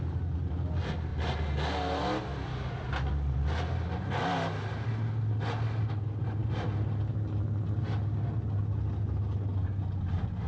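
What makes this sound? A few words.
car engine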